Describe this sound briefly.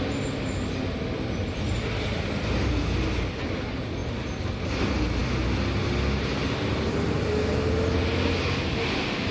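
KSRTC bus's diesel engine running and road noise, heard from inside the driver's cab.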